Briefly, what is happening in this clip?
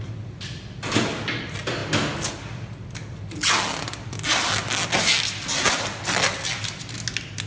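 A large metal plate on a snowboard forming press being shifted and handled: irregular metallic knocks and clanks, with two longer stretches of scraping and rattling. A steady low hum runs underneath.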